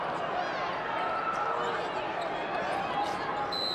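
Basketball game sound in an arena: a ball bouncing and sneakers squeaking on the hardwood over crowd chatter and voices, with a brief high whistle near the end.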